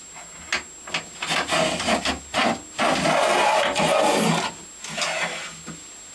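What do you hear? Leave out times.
Stanley No. 72 chamfer plane cutting a chamfer along a wooden edge: a run of scraping planing strokes, mostly short.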